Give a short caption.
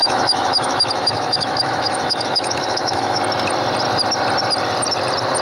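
Garden-scale model train running along the track, heard up close from on board: the steady whirr of its motor and gears, with wheels clicking over the rails.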